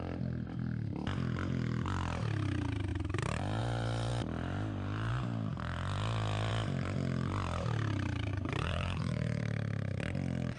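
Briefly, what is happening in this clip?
Dirt bike engines running, with one revving up and down.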